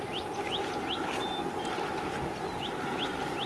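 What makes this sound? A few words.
bird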